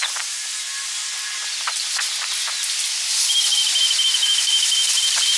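Outdoor ambience: a steady high hiss with a few short sharp chirps. From just past the middle comes a rapid, even trill of high pips, typical of a small bird or an insect.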